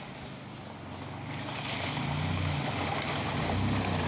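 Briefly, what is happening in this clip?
A van's engine revving and getting louder as it drives in, its pitch rising and falling with the throttle, over a steady rushing hiss.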